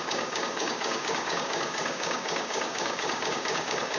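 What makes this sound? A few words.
model steam engine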